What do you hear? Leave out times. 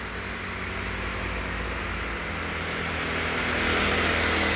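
Diesel tractor engines running at a maize silage clamp.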